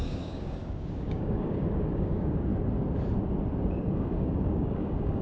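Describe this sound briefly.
Wind buffeting the microphone, a steady low rumble.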